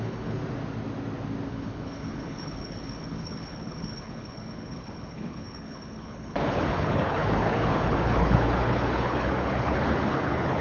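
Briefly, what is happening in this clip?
Outdoor town ambience: a steady wash of road traffic.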